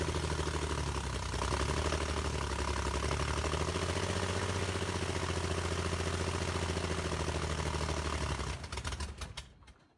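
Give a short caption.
Jabiru 3300 six-cylinder air-cooled aero engine running on its first start after a rebuild, exhausting through twin three-into-one straight-through pipes with an augmenter outlet, the propeller turning.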